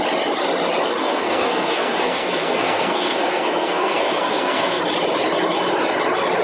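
Ship's engine-room diesel machinery running: a loud, steady mechanical din with a faint low hum under it and no let-up.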